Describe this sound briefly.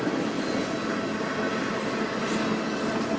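Freight cars of a passing manifest train rolling by at close range: a loud, steady noise of steel wheels running on the rails, with faint steady tones under it.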